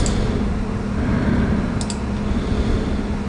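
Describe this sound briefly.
Four faint, sharp computer mouse clicks, two of them close together, over soft, slow breathing close to the microphone and a faint steady hum.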